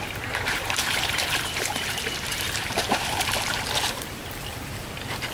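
A hooked catfish thrashing at the pond surface, a dense run of splashing that stops about three and a half seconds in. A few faint knocks follow near the end.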